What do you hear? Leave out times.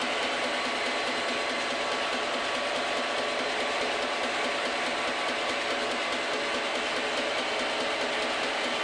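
Small bench milling machine running steadily with a constant whine from its motor and gearing while drilling holes in a brass cover.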